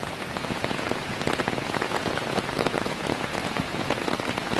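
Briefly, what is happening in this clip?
Steady rain falling, with many separate drops striking close by over an even hiss.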